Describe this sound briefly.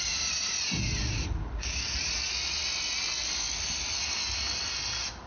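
Lego Mindstorms EV3 robot's electric motors and plastic gear trains whirring and rattling as the remote-controlled robot moves.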